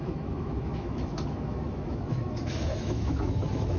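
Cabin running noise of a Nankai 1000 series electric train: a steady low rumble from the wheels and running gear as it pulls into a station, with a couple of light clicks and a hiss that sets in a little past the middle.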